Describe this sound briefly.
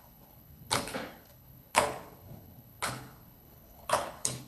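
Fingertips poking into a thick roll of mixed slime, each poke giving a sharp wet click as the slime pops.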